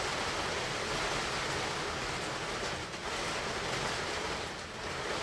workum, het zool: marina, berth h - the city, the country & me: marina, aboard a sailing yacht
rain hits the tarp, radio traffic on channel 73
the city, the country & me: july 18, 2009
Workum, The Netherlands, 18 July, ~13:00